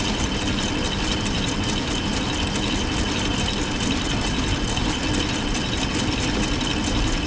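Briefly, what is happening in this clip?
Solar-powered K'nex model four-cylinder engine running: a steady whir of plastic gears and rods turning, with a few faint clicks.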